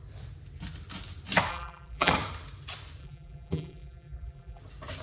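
A few irregular knocks and clatters of kitchen utensils on a chopping board and worktop, about five in all, the loudest about one and a half seconds in.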